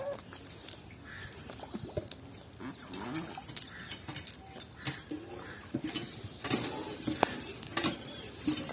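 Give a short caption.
Wet nylon cast net being handled on muddy ground as fish are picked from the mesh: its weighted rim clinks and the mesh rustles in irregular short clicks and ticks.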